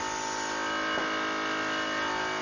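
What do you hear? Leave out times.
Lotos LTPDC2000D plasma cutter cutting through 1/8-inch steel plate.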